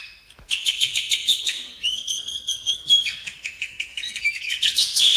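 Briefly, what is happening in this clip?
A clown imitating birdsong with his own mouth: chirping, warbling trills and whistled glides up and down in pitch, in phrases broken by short pauses.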